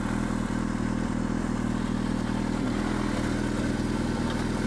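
2003 Yamaha YZF-R6's 600 cc inline-four engine idling steadily at a constant pitch, with a short click near the end.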